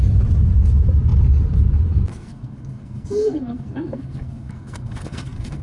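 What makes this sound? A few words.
car interior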